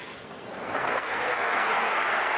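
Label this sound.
crowd applause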